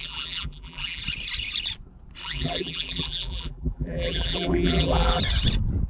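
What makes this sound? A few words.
fishing reel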